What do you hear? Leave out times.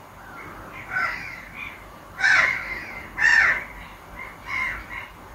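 Birds calling: scattered calls.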